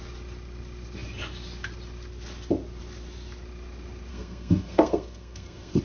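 Jute twine and broom bristles rubbing and scratching as the twine is wrapped around the bundle and pulled tight, with a few short knocks from handling the broom, the loudest about four and a half seconds in.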